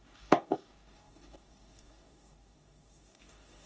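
Two sharp knocks of tableware on a kitchen table, about a quarter second apart, followed by a few faint clinks.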